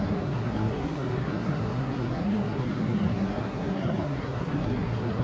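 Steady hum inside a stationary MTR M-train car standing with its doors open: the train's air-conditioning and auxiliary equipment running, with a constant low tone.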